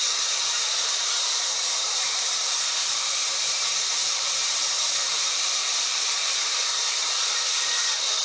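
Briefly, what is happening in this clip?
Band sawmill blade ripping lengthwise through a mahogany log: a loud, steady, high hiss of the cut that runs without a break.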